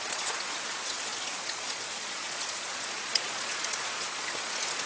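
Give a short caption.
Steady rain falling.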